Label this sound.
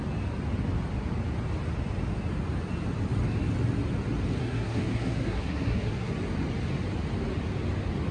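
traffic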